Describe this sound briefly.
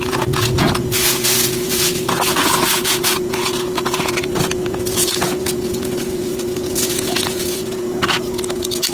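Orders being packed by hand: scattered rustles, taps and tearing of packaging materials over a steady low hum.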